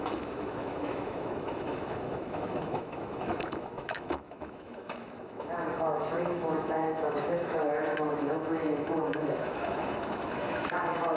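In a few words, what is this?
escalator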